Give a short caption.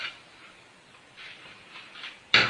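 A silicone spatula scraping softly against a ceramic dish of polenta in a few short strokes.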